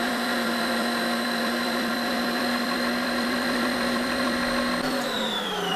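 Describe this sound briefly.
Electric stand mixer motor running steadily on high, a whine with many tones, beating egg whites.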